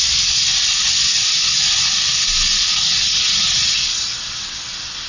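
Carrots, string beans and cabbage sizzling in a hot frying pan as soy sauce goes in. The steady sizzle dies down about four seconds in.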